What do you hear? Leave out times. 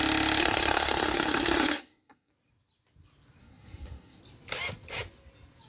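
DeWalt 20V cordless impact wrench hammering on a bolt of a manual transmission case, in two long bursts.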